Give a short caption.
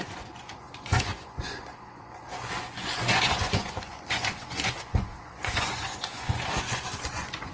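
Black-throated monitor lizard swallowing a whole bone-in chicken leg: faint scattered clicks, crackles and scrapes as it gulps and shifts on the plastic.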